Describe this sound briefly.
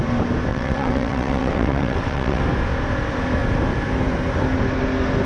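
Fishing boat's engine running steadily under way, a constant drone, mixed with wind buffeting the microphone and water rushing past the hull in choppy sea.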